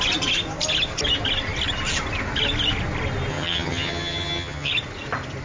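Caged lovebirds chattering: many short, high chirps overlapping without a break.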